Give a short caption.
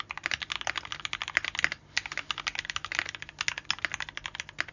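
Continuous fast typing on a mechanical keyboard with a few short pauses: a TOFU65 with brass plate and weight, plate and case foam, lubed and filmed Gateron Black Ink linear switches, and GMK Mecha-01 doubleshot ABS keycaps.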